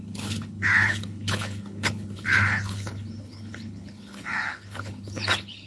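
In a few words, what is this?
crow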